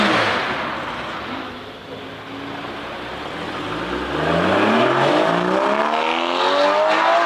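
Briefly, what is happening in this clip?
Supercars accelerating away one after another, the first the McLaren 675LT's twin-turbo V8, each engine note climbing and dropping back at the upshifts.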